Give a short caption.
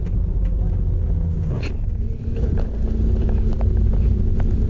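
Diesel engine of an Alexander Dennis Enviro 400 double-decker bus running under way, heard from on board as a low drone.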